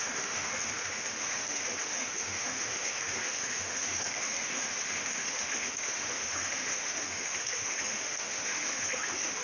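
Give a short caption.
A small rocky river flowing, a steady rush and trickle of water over stones.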